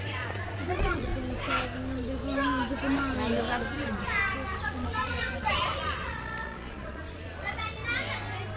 Piazza IV Novembre, Serra De Conti AN, Italia - Kids playing in the garden
You can hear some kids playing in the garden and their mothers talking aswell.
(binaural: DPA into ZOOM H6)